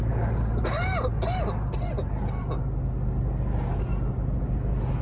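Steady low road and engine rumble inside a moving car's cabin. About a second in, a person makes four short vocal sounds in quick succession.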